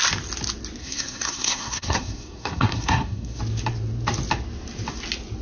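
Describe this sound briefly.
Fried dried red chillies, onion and garlic being crushed and mixed by hand on a plate: an irregular crackling and crunching of the brittle fried chillies breaking up.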